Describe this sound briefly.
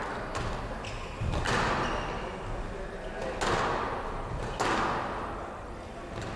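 Squash rally on a glass court.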